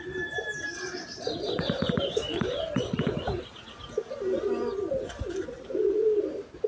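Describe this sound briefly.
Pigeons cooing over and over in low phrases, with small birds chirping and trilling high above them now and then. A few sharp clicks cut in.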